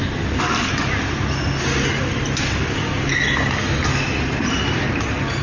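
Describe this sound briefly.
Badminton play in a busy sports hall: sharp racket hits on the shuttlecock and short squeaks of court shoes.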